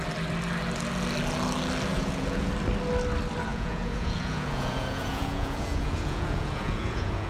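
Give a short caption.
Trans Am race car's V8 engine running hard at speed, a loud drone whose pitch climbs slowly as the car accelerates away.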